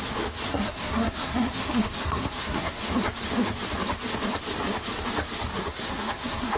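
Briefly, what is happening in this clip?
A small dog rolling and wriggling on its back on a fabric cushion, its body and fur rubbing and scuffling against the cloth, with many short knocks.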